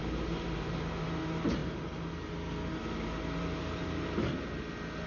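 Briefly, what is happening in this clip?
Diesel engines of a truck-mounted concrete boom pump and a ready-mix truck running steadily.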